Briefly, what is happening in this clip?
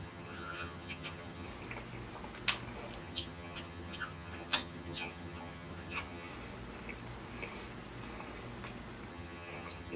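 Close-up mouth sounds of a man eating pressure-cooked ribeye steak by hand: scattered wet smacks and clicks of chewing, about eight sharp ones spread out, over a faint steady low hum.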